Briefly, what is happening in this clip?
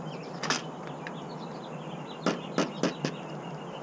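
Trigger spray bottle of Windex being squirted at an AK rifle.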